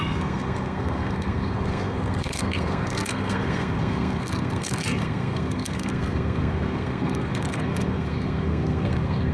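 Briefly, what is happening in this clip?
Kitchen scissors snipping through raw tiger shrimp shells and heads over a stainless steel tray.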